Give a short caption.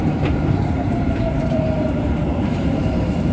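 Dubai Metro train heard from inside the carriage, running with a steady rumble.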